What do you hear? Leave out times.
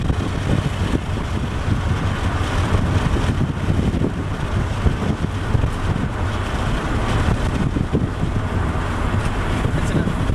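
Inside a moving Honda Civic: a steady low engine drone with road and wind noise at cruising speed.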